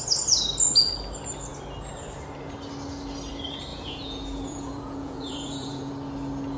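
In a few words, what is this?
bird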